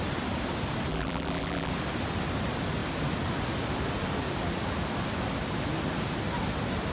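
Iguazú Falls: water pouring over the falls and through the cascades just below, rushing as a steady, unbroken noise.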